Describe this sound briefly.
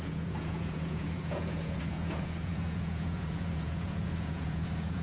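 Fish sizzling on a hot grill tray: a continuous hiss with a few faint crackles, under a loud, steady, low mechanical hum that dominates.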